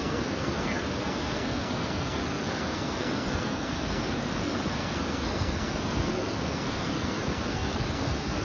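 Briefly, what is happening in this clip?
Steady rush of a mountain river's small waterfall, water pouring over rock ledges in white cascades.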